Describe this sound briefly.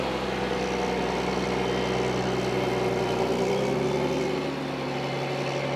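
Diesel engine of a Challenger MT765B rubber-tracked tractor running steadily under ploughing load as it pulls an eight-furrow plough through the soil. The engine note shifts in pitch several times.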